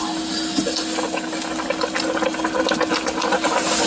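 A saucepan of ramen bubbling at a full boil: faint, irregular small pops and ticks that come thicker toward the end.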